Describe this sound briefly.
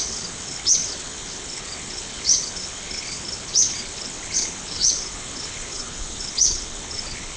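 Outdoor ambience of a steady high insect drone.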